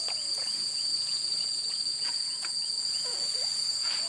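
Steady, high-pitched drone of insects, with a run of short chirps repeating a few times a second. Occasional small splashes and rustles come from someone wading in shallow muddy water among grass.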